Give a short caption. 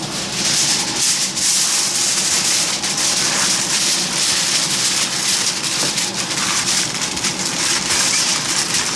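Aluminium foil crinkling and rustling in irregular bursts as a smoked brisket is wrapped in it, over a steady low hum.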